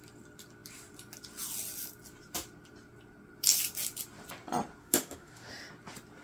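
A quiet room with a faint steady hum, broken by a few short clicks and knocks of objects being handled. A rustling starts near the end.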